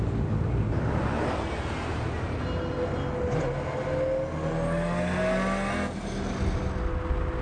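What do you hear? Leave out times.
Motorway driving noise heard from a moving car: a steady engine drone and tyre roar.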